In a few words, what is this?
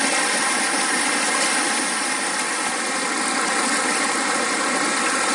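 stream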